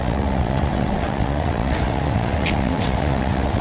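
City street ambience: a steady low rumble of road traffic with no voices.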